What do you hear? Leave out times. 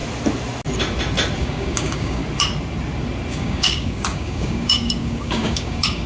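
Kitchen utensils clinking and tapping against a plastic mixing bowl and a wooden cutting board as kimchi seasoning paste and scallions are added to napa cabbage.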